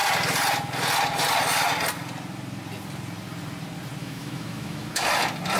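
Starter motor cranking a freshly swapped Honda engine (H22 head on an F20B block) without it catching: one cranking burst of about three seconds at the start and a second one near the end, with a steady low hum in between.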